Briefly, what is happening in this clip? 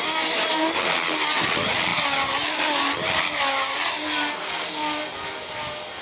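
Align T-Rex 470LM electric RC helicopter flying 3D aerobatics: a high motor-and-gear whine that wavers in pitch as the load changes, over the chop of the rotor blades.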